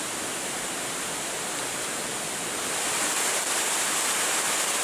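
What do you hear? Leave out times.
Babinda Creek swollen by heavy rain, its white water rushing and cascading over large boulders in a steady, dense rush.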